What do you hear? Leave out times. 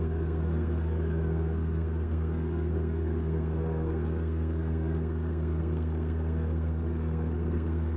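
Cessna 172 Skyhawk's piston engine and propeller droning steadily at full climb power, heard inside the cabin just after takeoff.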